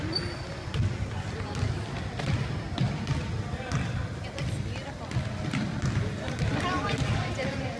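Basketball being dribbled on a hardwood gym floor, with bounces coming roughly twice a second, over the murmur of spectators talking.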